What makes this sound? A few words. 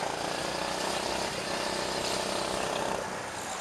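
go-kart engine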